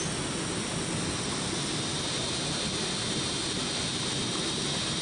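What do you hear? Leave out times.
Shallow rocky stream rushing over rapids, a steady hiss of water.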